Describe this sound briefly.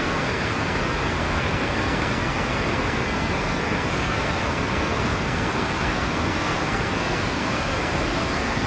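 Steady rain falling on the water and on the kayak's deck: an even, unbroken hiss.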